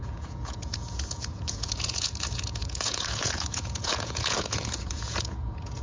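Foil wrapper of a Panini Prizm football card pack being torn open and crinkled by hand, a dense run of crackling that is loudest in the middle and dies away shortly before the end.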